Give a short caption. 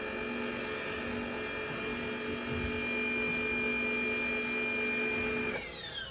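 Portland 1750 psi electric pressure washer starting suddenly, its motor and pump running with a steady high whine over the hiss of the water spray.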